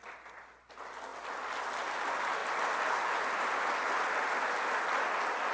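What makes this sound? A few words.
crowd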